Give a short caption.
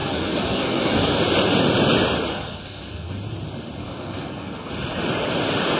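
Small sea waves breaking and washing up a sandy beach.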